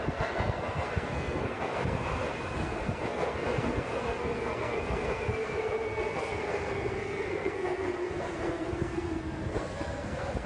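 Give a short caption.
Seibu 6000 series electric train running into the platform and slowing to a stop, with a whine that falls steadily in pitch as it brakes, over the rumble of its wheels on the rails.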